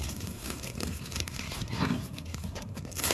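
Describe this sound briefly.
A thick slice of toast being torn apart by hand: faint crackling and tearing as the crisp crust splits and the soft crumb pulls apart. A few louder crackles stand out.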